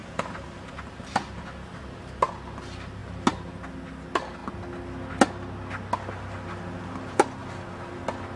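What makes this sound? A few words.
tennis racket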